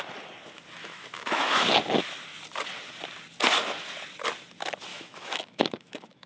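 Hands scooping and dropping handfuls of dry, gritty crumbled clay back into the pile: a run of rustling, crunching pours, the longest about one and a half to two seconds in, then shorter crunches that thin out near the end.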